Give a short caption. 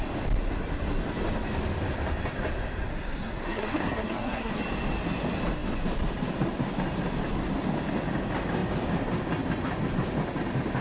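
Freight train of covered hopper cars rolling past, with a steady rumble and clatter of steel wheels on the rails.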